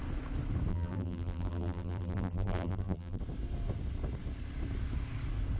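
Wind rushing over the microphone on a moving motorcycle, a loud steady rumble, with the motorcycle's engine running underneath.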